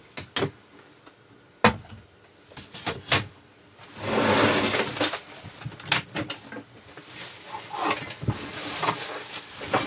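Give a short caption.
Objects being handled close up: irregular bursts of rustling and clattering, with sharp single clicks in between.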